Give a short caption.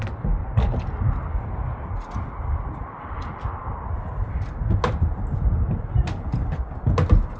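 A horse's hooves knocking on a horse box's loading ramp and floor as it is loaded: scattered single knocks.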